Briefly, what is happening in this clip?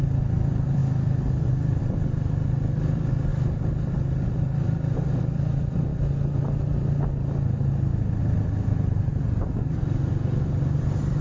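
Motorcycle engine running at a steady, even pitch while riding, with constant road noise.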